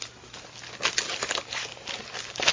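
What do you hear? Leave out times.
Plastic bags crinkling faintly in irregular bursts as hands rummage through a bag and pull out a clear zip-top plastic bag.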